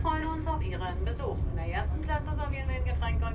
Typical German Train: Annoying Catering Announcement
The German public trains seem to make more money with catering services than with their core business - allthough they deliver equially limited quality in both areas. As a result the audience has to listen to epic recitals of the current menu. These "catering announcements" are repeated after each stop and contain unintended comical effects when the staff reads texts monotonously that are meant to be delivered with enthusiasm and accentuation.